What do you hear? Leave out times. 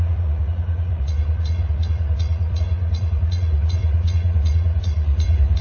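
Diesel locomotive of a passenger train approaching a grade crossing with a heavy low engine rumble, and its horn sounding the crossing signal: long, long, short, long.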